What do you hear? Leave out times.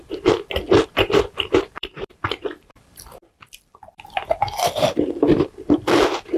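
Close-miked chewing of a small yakgwa, a fried Korean honey cookie: a quick stream of crunchy crackles with wet mouth sounds, pausing briefly a few times.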